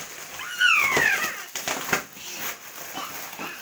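A toddler's short high squeal that falls in pitch, followed by a few sharp crackles of a foil balloon being grabbed and crumpled.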